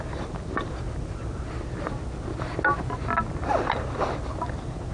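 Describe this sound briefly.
Handling noises as a fishing rod is slid into its fabric sleeve: a few light clicks and knocks of the rod.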